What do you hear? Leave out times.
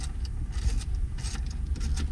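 Scattered sharp metal clicks.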